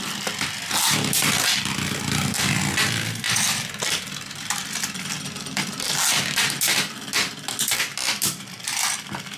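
Metal Beyblade spinning tops clattering and clinking as they knock into each other and against a plastic tray, in irregular sharp hits. A louder cluster of clatter comes about five and a half seconds in, as another top is launched onto the tray.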